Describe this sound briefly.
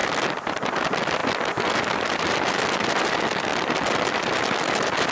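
Steady rushing wind and road noise from riding on a rain-wet road, picked up by a Sony X3000 action camera's microphone and full of crackling. The crackle fits the microphone fault that the uploader thinks is causing a tearing sound.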